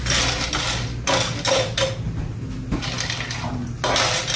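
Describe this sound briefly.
A metal spatula stirring shellfish in a wok, scraping and clinking against the pan and the shells in a run of short strokes.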